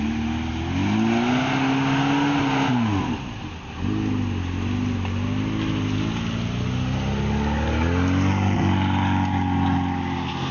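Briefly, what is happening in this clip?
Suzuki Vitara 4x4 engine revving hard under load in mud.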